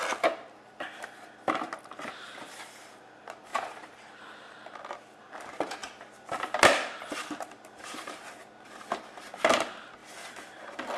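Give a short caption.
Cardboard box and clear plastic packaging being handled as a model airliner's plastic tray is slid out of its box: light rustling with scattered sharp knocks.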